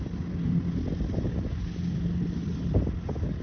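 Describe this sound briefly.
Kubota rice combine harvesters' diesel engines running with a steady drone and a held hum, under an uneven low rumble of wind buffeting the microphone.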